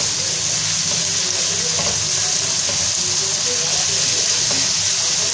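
Chopped onion and garlic sizzling steadily in hot olive oil in a non-stick frying pan.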